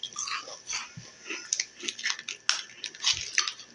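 Two people biting and chewing crunchy peanut butter sandwich crackers: an irregular run of short, sharp crunches.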